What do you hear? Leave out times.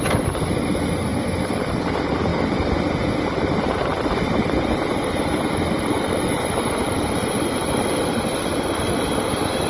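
Caterpillar hydraulic excavator working close by, its diesel engine running steadily under load as it digs soil and rock.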